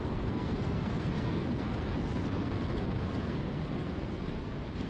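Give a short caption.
Ocean surf: waves breaking and foamy wash running up the sand, a steady rushing noise, with a low rumble of wind on the microphone.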